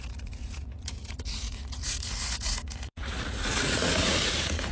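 Clear protective plastic film and wrap being peeled and crumpled off a car's interior trim and seat. It makes a dense crackling and rustling that grows louder in the second half, with a momentary break about three seconds in.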